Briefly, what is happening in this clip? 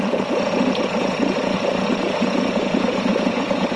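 2001 Yamaha 5 hp two-stroke outboard running steadily at idle with its lower unit in a test tank, the propeller churning the water. The idle is being set with it in gear, and it sounds pretty good.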